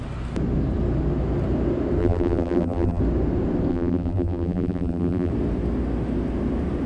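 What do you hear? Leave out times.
Street ambience: a steady low rumble of road traffic.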